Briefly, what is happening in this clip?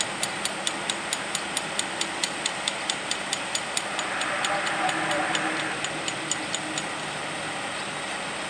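Steady running noise of an idling work truck at a rail welding site.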